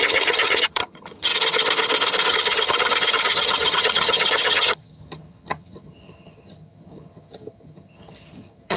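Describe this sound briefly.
Hand file scraping a silver tube with quick, even back-and-forth strokes.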